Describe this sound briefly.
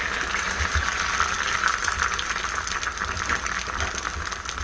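An egg frying in a hot, oil-sprayed Lodge cast iron skillet: a steady sizzle full of small popping crackles. It starts as the egg hits the pan and eases off slowly.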